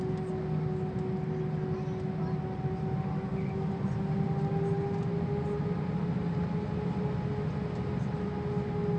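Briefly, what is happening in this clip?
Airbus A319 cabin during taxi.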